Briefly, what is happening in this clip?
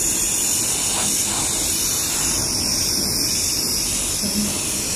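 Spray gun handle of a hydrafacial machine spraying a fine water mist onto a hand: a steady high hiss.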